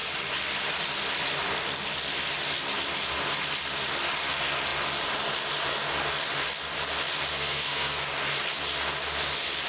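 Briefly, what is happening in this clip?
Engines of a small Dornier twin-turboprop plane running loud as it lands and rolls out on the airstrip: a high whine over a steady hum.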